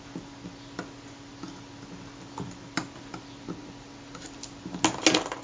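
Small scattered clicks and ticks of fingers working small metal parts on the top cover of a Kodak Retina Reflex S camera, with a quick run of louder clicks near the end, over a faint steady hum.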